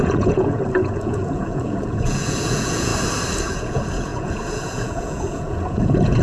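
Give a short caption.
Scuba diver breathing through a regulator underwater.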